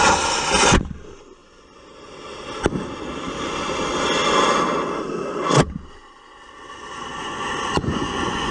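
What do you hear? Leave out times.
Memory Fireworks 'Dominator' 500 gram cake firing shot after shot.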